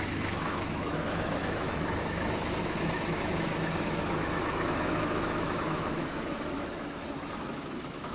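Swaraj 855 tractor's three-cylinder diesel engine running steadily as the tractor drives along, heard from the driver's seat. It gets a little quieter over the last couple of seconds.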